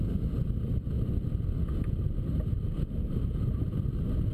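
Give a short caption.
Steady rushing wind noise from the airflow of a hang glider in flight buffeting the camera's microphone, deep and constant.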